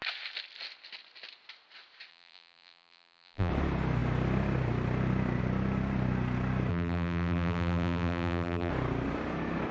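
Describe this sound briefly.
Quad bike (ATV) engine running loud and close as it drives along, its tone shifting a few times.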